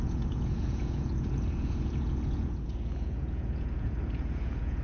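Fishing boat's engine running steadily, a low rumble with a faint hum over it that fades about three seconds in.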